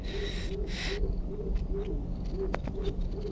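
A bird's repeated low hooting call, short even notes about two a second, with a high hiss that comes and goes above it and a couple of sharp clicks a little after two seconds in.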